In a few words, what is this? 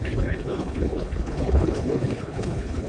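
wind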